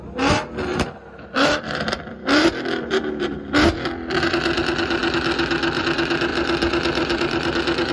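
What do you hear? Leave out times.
Ford Mustang's engine revved hard through its exhaust. First come about five quick throttle blips, each rising and falling with a sharp crack.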